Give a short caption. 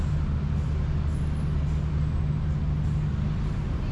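Busy city road traffic: car and taxi engines running and idling in a steady low rumble.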